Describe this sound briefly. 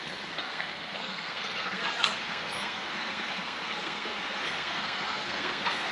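Creek water running and splashing over rock ledges: a steady rush of water.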